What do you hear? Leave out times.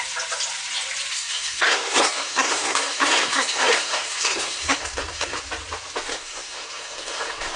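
Sausage patties and chopped red onion sizzling and crackling in a nonstick frying pan, stirred with a spatula.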